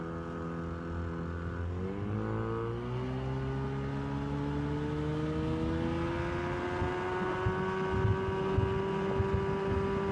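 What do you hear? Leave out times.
1974 Mercury 20 hp two-stroke twin outboard motor revving up as the throttle is opened.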